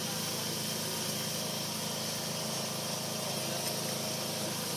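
Foton dump truck's diesel engine idling steadily.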